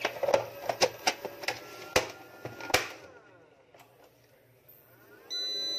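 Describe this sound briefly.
Homage UPS/inverter running with a steady electrical hum and whine, with scattered clicks and knocks from its casing and parts being handled.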